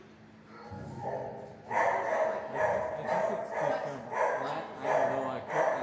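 A dog barking repeatedly, about two barks a second, starting about two seconds in.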